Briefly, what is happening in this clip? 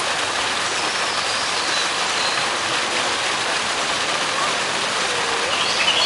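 Small waterfall splashing steadily into a pool.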